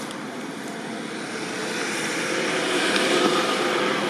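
Engine noise of a passing motor vehicle, growing louder about halfway through.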